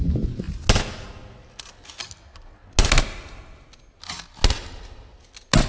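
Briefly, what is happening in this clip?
12-gauge shotguns firing 3½-inch shells at geese overhead.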